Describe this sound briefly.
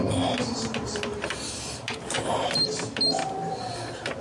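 Canon MF8280Cw printer's control panel giving short high beeps as its touchscreen keys are pressed.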